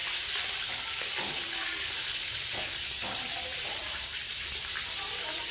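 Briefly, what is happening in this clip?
Whole frogs deep-frying in hot oil in a wok.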